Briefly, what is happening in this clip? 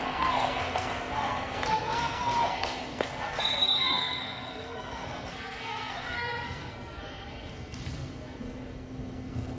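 Volleyball play in a gym hall: ball contacts and sneaker sounds ring out against the crowd's shouting voices.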